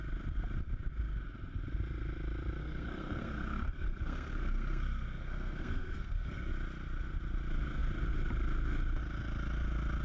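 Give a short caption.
KTM enduro motorcycle engine running under constantly varying throttle, heard from a camera mounted on the bike, with clatter and knocks as it rides over a rough dirt trail.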